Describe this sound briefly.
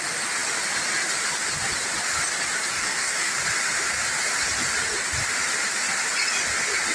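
Steady rain falling on banana leaves and a corrugated metal roof, an even hiss.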